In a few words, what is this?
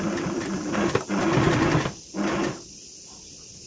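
sewing machine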